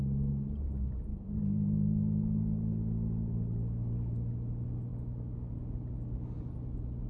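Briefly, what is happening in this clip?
Turbocharged Mazda MX-6 engine heard from inside the cabin. It starts at a steady run.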